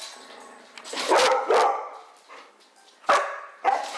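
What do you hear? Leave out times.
Dogs barking in rough play, a young yellow Labrador and a puppy: a run of sharp play barks.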